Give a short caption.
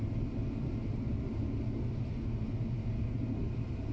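John Deere W650 combine harvester running steadily while harvesting corn, heard from inside the cab: a dense, even engine and threshing drone with a deep rumble and a higher hiss.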